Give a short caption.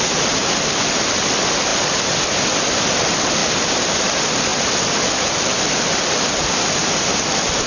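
Rushing whitewater of a mountain torrent tumbling over boulders.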